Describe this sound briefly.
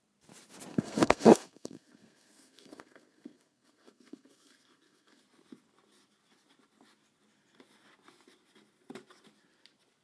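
Zipper of a hard-shell headphone carrying case being pulled open in a series of short rasping runs.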